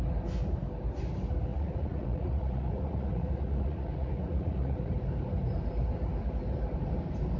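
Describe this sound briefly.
City bus engine idling, a steady low rumble heard from inside the bus.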